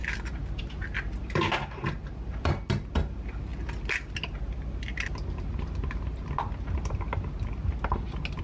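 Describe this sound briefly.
Spoon and spatula knocking and scraping against a glass measuring cup while flour and water are mixed into a batter, in scattered sharp clinks.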